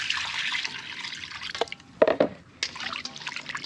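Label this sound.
water pouring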